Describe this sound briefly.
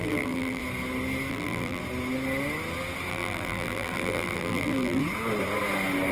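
Kawasaki X2 stand-up jet ski's two-stroke twin engine running under way, its pitch dipping and climbing again several times as the throttle changes.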